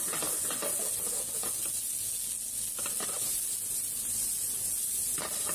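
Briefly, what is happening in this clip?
Chicken pieces and small sausages sizzling in oil in a frying pan, a steady high hiss.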